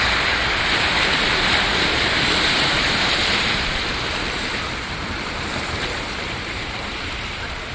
at the seaside, Bird sound, Sound of the waves, tide